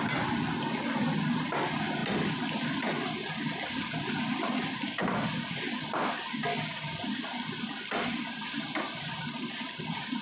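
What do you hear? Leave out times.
Sliced white onions sizzling in hot oil in a frying pan, a steady hiss, while a spatula stirs them and knocks and scrapes against the pan now and then.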